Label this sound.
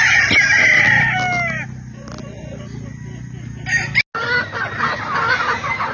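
chickens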